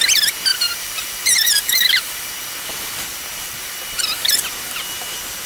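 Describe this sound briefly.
Multipro wet-and-dry canister vacuum cleaner running steadily.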